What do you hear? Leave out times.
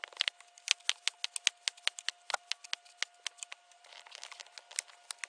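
Kinetic sand crunching and crackling as a bundle of wooden sticks is pressed down into it in a glass vase: a dense run of crisp clicks, thicker in patches, over a faint steady tone.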